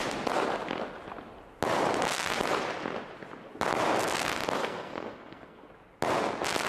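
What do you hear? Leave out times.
Weco Gunpowder Barrels 8-shot firework cake firing.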